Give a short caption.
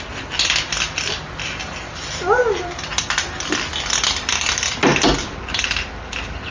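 A baby making a handful of short babbling vocal sounds.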